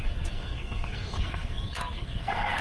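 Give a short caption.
Handling noise: scattered light clicks and knocks.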